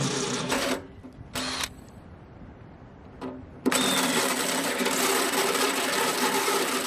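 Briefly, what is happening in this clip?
Cordless drill with a step drill bit boring through the steel side of a tractor's front-loader bucket, run in bursts.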